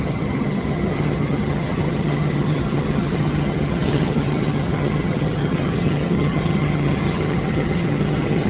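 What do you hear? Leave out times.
New York City subway 1 train (R62A cars) pulling into an underground station, a steady rumble as the cars roll along the platform.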